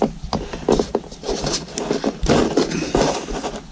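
Plastic vent duct being pushed and twisted into a round hole in wooden ceiling cladding: irregular scraping and light knocks of plastic against wood.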